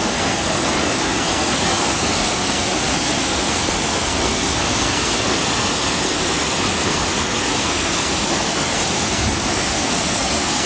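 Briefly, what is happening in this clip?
Waterfall and the cascade below it pouring over rock: a steady, unbroken rush of falling water.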